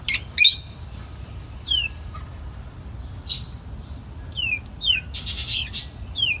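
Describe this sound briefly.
Peach-faced lovebirds chirping.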